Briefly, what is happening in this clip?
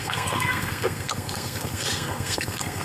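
Close-up mouth sounds of eating chicken and rice by hand: chewing with wet smacks and a few sharp clicks.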